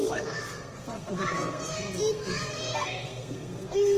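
Young children chattering and calling out, several high voices overlapping.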